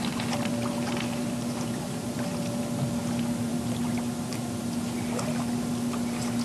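Small waves lapping and trickling among shoreline rocks, many little splashes and ticks over a steady low wash, with a constant low hum underneath.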